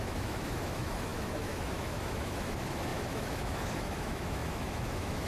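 Steady rush of wind and open sea heard from the deck of a ship under way.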